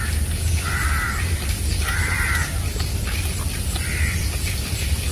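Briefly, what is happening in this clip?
Crows cawing repeatedly: about seven short caws at uneven intervals, one or two at a time, over a steady low hum.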